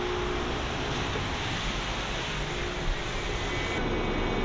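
City buses running at a bus stop, with a steady engine and street noise as one bus stands at the kerb and another comes in behind it.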